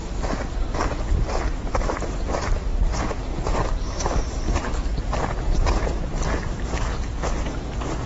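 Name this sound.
footsteps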